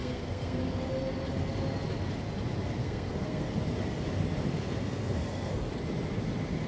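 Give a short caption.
Diesel-hauled passenger train of coaches running away past the platform, a steady rumble of wheels on rail and engine that slowly fades as it recedes.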